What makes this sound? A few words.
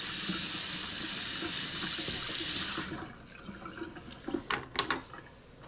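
faucet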